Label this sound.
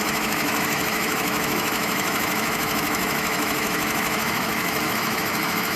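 backhoe loader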